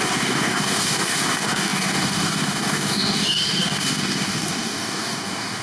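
A small engine running steadily, a rapid low throbbing. A brief high squeak comes about three seconds in.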